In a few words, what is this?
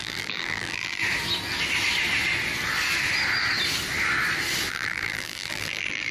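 birds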